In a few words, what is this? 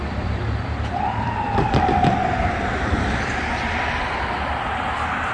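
siren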